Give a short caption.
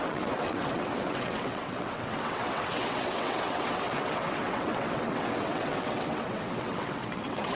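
Sea waves washing against a rocky shore.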